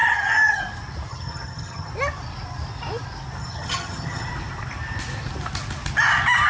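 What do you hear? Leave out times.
Young gamefowl stags crowing.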